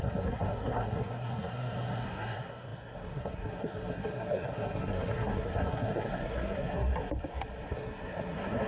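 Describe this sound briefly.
A boat's engine running steadily, with water noise.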